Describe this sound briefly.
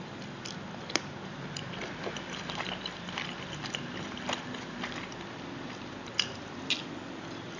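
Close-miked chewing and eating of wide hand-pulled biang biang noodles, with scattered sharp clicks and crackles from the chopsticks and the sauced noodles.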